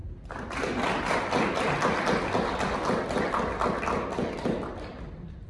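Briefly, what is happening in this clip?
Audience applauding.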